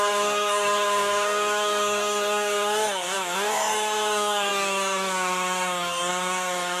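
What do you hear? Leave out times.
Husqvarna chainsaw running at high revs while cutting through a storm-downed oak trunk.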